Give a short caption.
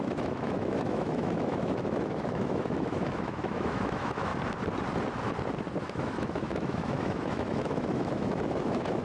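Car driving steadily along a road at speed, with wind rushing over the microphone and a continuous engine and road noise underneath.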